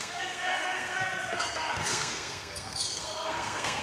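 Indoor hockey play in an echoing sports hall: sharp clacks of sticks striking the ball, about two and three seconds in, among players' voices calling out.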